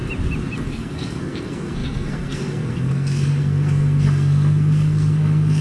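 Outdoor lakeside ambience: small birds chirp in quick short series in the first couple of seconds, and a steady low hum comes in about halfway through and holds.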